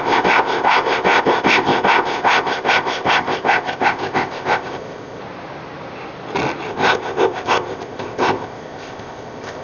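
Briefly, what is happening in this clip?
Hand saw cutting dovetails in a curly maple board.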